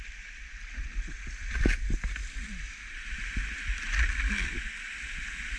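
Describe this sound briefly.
A whitewater kayak running a river rapid: the steady rush of the rapid, with paddle strokes splashing and water sloshing against the hull.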